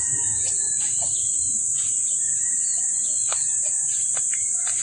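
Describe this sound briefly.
Black sow and her newborn piglets during farrowing: faint short squeaks and low grunts, over a steady high-pitched hiss.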